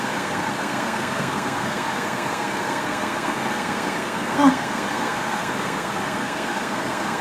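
Steady whooshing background noise, with one short vocal sound about four and a half seconds in.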